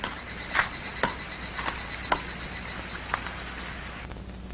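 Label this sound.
footsteps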